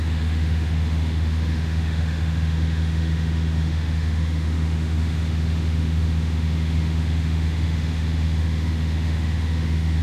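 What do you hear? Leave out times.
Light aircraft's piston engine and propeller droning steadily in flight, heard inside the cockpit, with a low, even hum that stays at one pitch throughout.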